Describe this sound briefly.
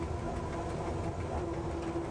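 A Rhaetian Railway metre-gauge electric train running steadily along the track, heard from the front of the train, with a steady hum over the running noise.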